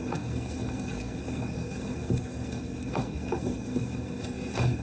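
Wooden spoon stirring moringa leaves in a simmering stainless steel saucepan, with a few light knocks of the spoon against the pot over a faint steady hum.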